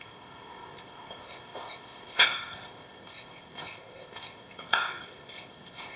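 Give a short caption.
Utensil and hand clinking against ceramic plates while crayfish pieces are crumbed.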